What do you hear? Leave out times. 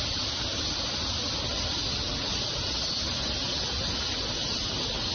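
Steady hiss of outdoor background noise with no distinct events.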